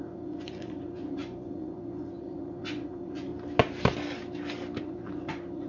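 Close-up chewing of a bite of sandwich, soft mouth noises with two sharp clicks about three and a half seconds in, over a steady low hum.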